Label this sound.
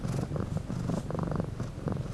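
cat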